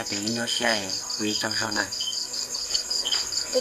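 Crickets chirping in a steady, even pulse of about five chirps a second, continuing through and under the talk.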